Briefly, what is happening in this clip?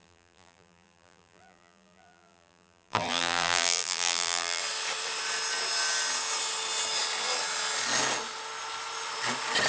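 A few sharp knocks.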